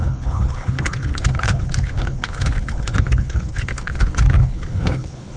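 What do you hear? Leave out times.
Plastic toy crane truck being handled, its cab tipped forward and back: a run of sharp clicks and rattles of plastic parts.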